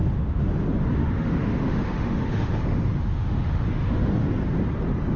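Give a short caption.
Wind rumbling steadily over a cyclist's POV camera microphone while riding.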